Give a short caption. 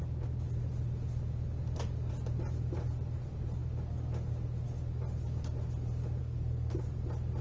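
Dry-erase marker writing on a whiteboard, short faint strokes now and then, over a steady low hum.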